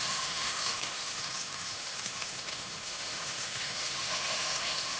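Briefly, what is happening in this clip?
King mackerel slices coated in curry powder paste deep-frying in hot oil.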